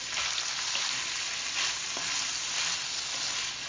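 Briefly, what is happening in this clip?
Beef, asparagus and onion sizzling in a wok.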